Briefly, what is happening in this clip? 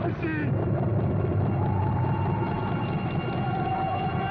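Aircraft engines running with a steady low drone and a whine that rises and falls in pitch several times.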